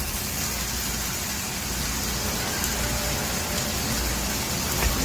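Steak meat sizzling steadily as it browns in a frying pan.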